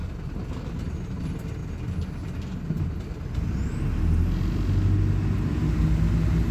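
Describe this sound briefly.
Cabin sound of a Plaxton Beaver 2 minibus on the move: its diesel engine and road noise.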